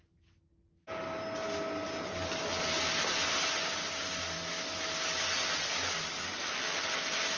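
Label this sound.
vacuum cleaner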